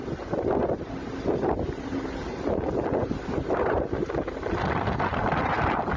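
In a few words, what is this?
machinery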